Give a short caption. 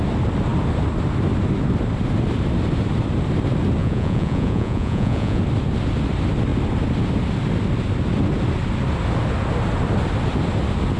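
Steady rush of wind and road noise from a car cruising at freeway speed, with a low rumble of the tyres on the road surface.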